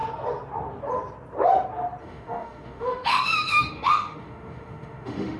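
Dogs yipping and barking in a run of short, high-pitched calls, several a second. The loudest is about one and a half seconds in, and a cluster of sharper yelps follows around four seconds.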